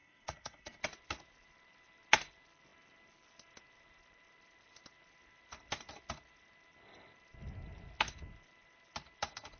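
Computer keyboard keystrokes: short runs of typing with pauses between them, and one louder single click about two seconds in.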